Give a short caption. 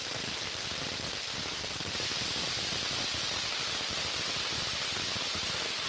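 An anar (flower-pot fountain firework) burning on the ground, a loud steady hiss of spraying sparks.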